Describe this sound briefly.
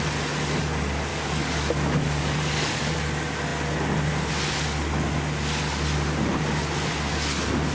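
Outboard motor of a small open boat running steadily under way, a constant low hum.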